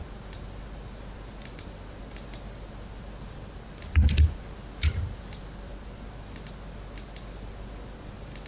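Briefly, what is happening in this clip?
Computer mouse and keyboard clicks while working the clone stamp tool.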